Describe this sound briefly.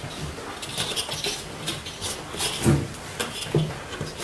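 Small wooden kumiko pieces clicking and tapping against a wooden lattice as fingers press them into place: many light, irregular clicks.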